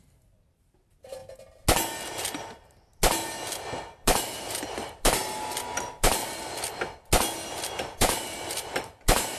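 Lever-action rifle firing a rapid string of nine shots, about one a second. Each shot is followed by the ringing clang of a struck steel target.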